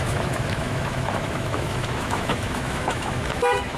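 Engines of slow-moving traffic running in a steady low rumble, with one short vehicle horn beep near the end, the loudest sound.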